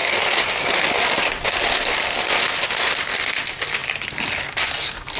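Parchment paper crinkling and crackling as it is smoothed and pressed down into a greased metal sheet pan.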